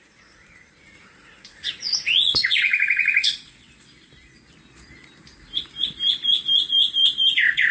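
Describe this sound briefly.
A songbird singing.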